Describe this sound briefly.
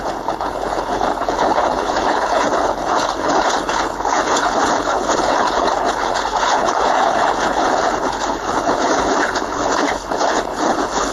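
Cabin sound of a Subaru Impreza driven hard on a loose dirt course: the flat-four engine running under load, mixed with a dense, steady crackle of grit and stones striking the car's underside. It comes through thin and harsh, with little bass.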